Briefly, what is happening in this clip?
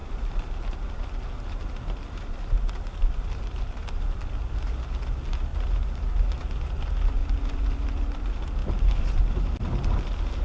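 Cabin sound of a 2010 Toyota Camry driving on a wet highway in rain: a steady low road-and-tyre rumble with the hiss of wet pavement and rain on the windshield. It grows louder as the car gathers speed on the freeway.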